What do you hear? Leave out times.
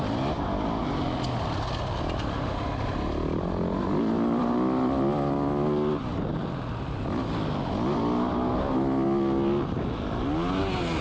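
Motocross dirt bike engine ridden hard around a jump track, its pitch climbing and dropping again and again as the throttle is opened and chopped between jumps.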